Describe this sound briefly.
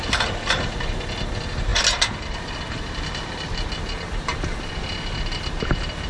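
Boots knocking on the metal rungs of a fire truck's aerial ladder during a climb.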